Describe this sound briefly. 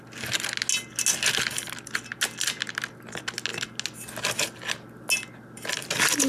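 A spoon clinking and scraping against a bowl as dog food is stirred, in many quick, irregular clicks.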